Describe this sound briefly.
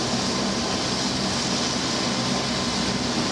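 LCAC military hovercraft running on the quay.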